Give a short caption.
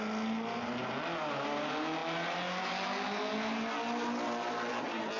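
Alfa Romeo slalom car's engine revving hard, its pitch climbing and dropping several times as the driver works the throttle through the cone chicanes.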